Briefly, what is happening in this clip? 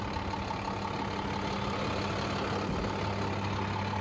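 International MaxxForce DT 7.6-litre turbo diesel idling steadily in a short school bus; the seller says it sounds great.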